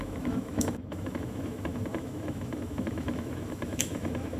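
Mobility scooter rolling along a rough track: many small rapid clicks and crunches from the wheels and frame over a steady low rumble, with two sharper clicks, one about a second in and one near the end.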